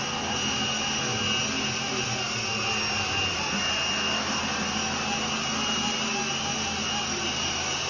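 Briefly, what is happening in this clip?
Small electric RC helicopter running: a steady high motor whine over the buzz of the main and tail rotors.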